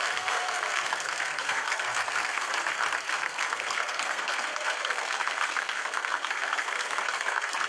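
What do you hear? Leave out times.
A theatre audience applauding the cast at the curtain call: dense, steady clapping from a full hall.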